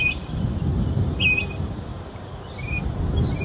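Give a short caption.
Birds chirping.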